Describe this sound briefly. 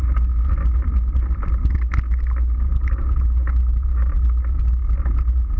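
Wind buffeting the microphone of a camera on a moving mountain bike, a steady low rumble. Frequent sharp clicks and knocks come from the bike rattling over the dirt trail.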